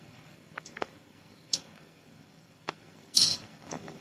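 Small bowls, a spoon and plastic containers being handled on a table: a few scattered light clicks and taps, with a brief scuffing rustle about three and a half seconds in.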